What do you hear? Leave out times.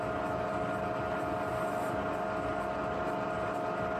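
Milling machine running steadily while a small disc cutter mills a spline slot in a shaft, with a constant whine from the machine's drive.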